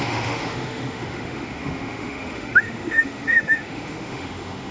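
Steady city street traffic noise. About three seconds in come four short, high whistle-like chirps in quick succession, the first one rising.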